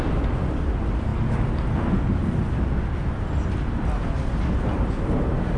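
Steady low rumble of vehicle noise, an even roar heaviest in the low end with no single event standing out.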